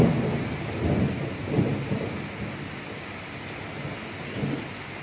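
Thunder rumbling in a string of low rolls that die away over a few seconds, with a last weaker roll near the end, over the steady hiss of rain.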